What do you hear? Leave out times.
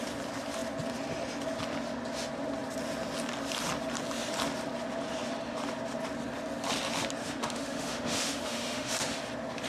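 Pink butcher paper crinkling and rustling in irregular bursts as gloved hands fold and roll it around a smoked brisket, over a steady low hum.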